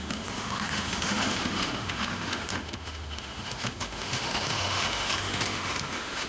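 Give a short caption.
Hornby OO Peckett W4 model locomotive running, its small electric motor and gears whirring while its wheels and the two wagons click and rattle over the track.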